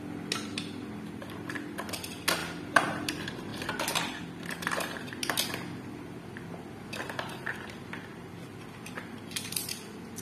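Small hard plastic toys clicking and knocking as they are handled and set down: Thomas minis engines placed on plastic track and a plastic toy excavator moved about. The taps come irregularly, singly and in short clusters, at a low level.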